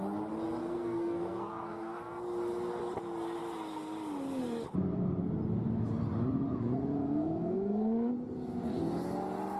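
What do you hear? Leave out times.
BMW E36 drift car with a turbocharged Toyota 1JZ inline-six, revving up and down over and over as it slides through corners, with tyres squealing.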